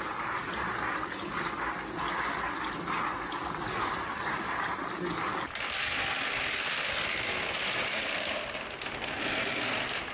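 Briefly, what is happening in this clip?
Tap water running onto raw peanuts in a plastic colander while hands rub them clean.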